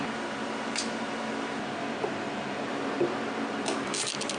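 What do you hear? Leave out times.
Kitchen knife cutting garlic cloves on a plastic cutting board.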